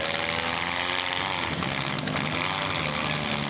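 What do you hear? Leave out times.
Engines of several small demolition-derby cars running and revving together, their pitch rising and falling as the cars drive and push each other.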